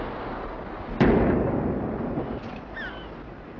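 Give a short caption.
A lifeboat maroon going off to summon the crew.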